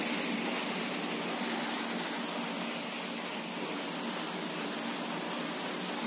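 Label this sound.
floodwater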